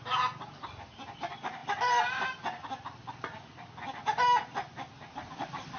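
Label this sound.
chicken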